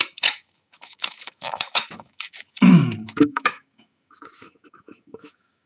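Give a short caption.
Thin plastic protective film peeled off the back of a smartphone and crumpled in the hand.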